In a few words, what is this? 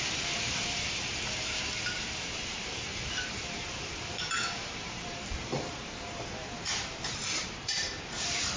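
griddle sizzle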